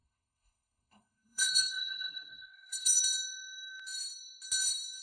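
A small metal bell rung in four short bursts of one to three quick strokes each, starting about one and a half seconds in, its ring carrying on between the bursts.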